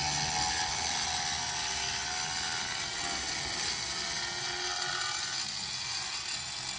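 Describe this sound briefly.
Cordless angle grinder with a diamond blade cutting through a clay creasing tile.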